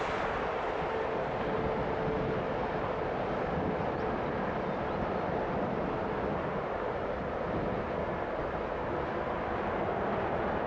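Boeing C-17A Globemaster III's four Pratt & Whitney F117 turbofan engines on final approach: a steady jet rumble with a faint steady tone in it that fades about two-thirds of the way through.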